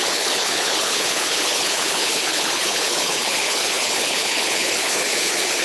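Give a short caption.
Elephant Falls' cascade rushing over rock: a steady, unbroken rush of falling water with a hiss-like upper edge.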